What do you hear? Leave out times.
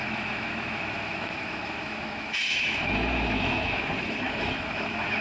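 Diesel tanker truck's engine running on a hill climb.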